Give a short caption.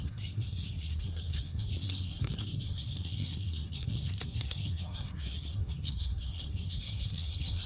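Outdoor forest ambience: a steady high-pitched insect drone over a low rumble, with scattered small clicks and rustles.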